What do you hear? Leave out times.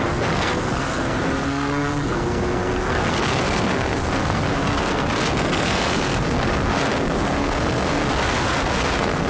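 Heavy wind buffeting on the microphone over a motorbike engine running at road speed.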